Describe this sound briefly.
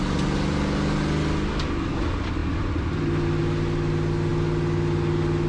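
LS-swapped V8 engine heard from inside the car, running steadily on the road.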